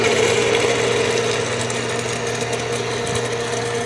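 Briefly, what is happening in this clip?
Green Expert 1/3 HP submersible sump pump running with a steady electric hum as it pumps shallow water out of a garbage can.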